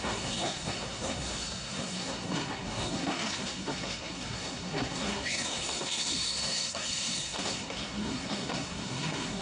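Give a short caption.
Pakistan Railways passenger train running through station trackwork, its steel wheels clattering over rail joints and points, heard from an open coach door, with occasional high wheel squeal.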